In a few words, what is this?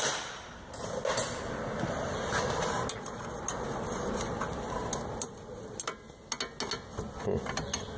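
wrench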